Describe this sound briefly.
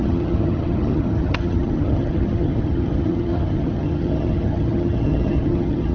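Steady low rumble and drone inside a Metrolink commuter-train passenger car rolling along, with a constant humming tone over the running noise.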